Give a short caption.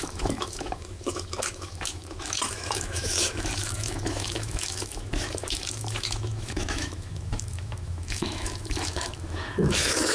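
Close-miked eating of rice and curry by hand: wet chewing and lip-smacking with many small sticky clicks.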